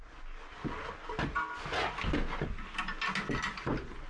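Irregular knocks, clanks and rattles of hand tools and metal against a heavy wall-mounted electrical transformer while its lag bolts are being fastened into a plywood backing. A couple of short squeaks come about a third of the way in and again past the middle.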